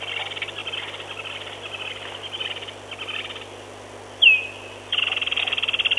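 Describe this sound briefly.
Animal calls.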